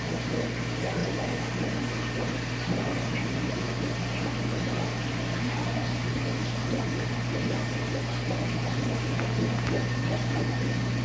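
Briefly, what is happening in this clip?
Aquarium pump and filter running steadily: a constant low hum with water gurgling and trickling into the tank.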